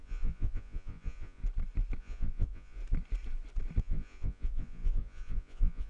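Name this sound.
running footsteps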